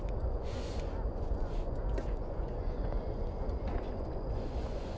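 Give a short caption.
Outdoor ambience at a tennis court.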